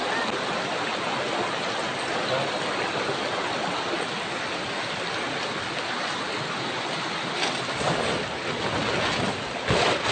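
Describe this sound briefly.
Shallow river flowing over stones, a steady rushing.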